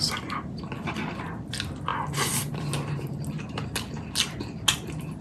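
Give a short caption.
A person chewing and biting food close to the microphone, with many irregular sharp crunches and clicks, some in quick runs.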